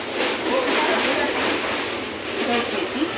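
Train crossing a steel truss railway bridge, heard from the open carriage doorway: a steady rumble of wheels on the rails with some clatter.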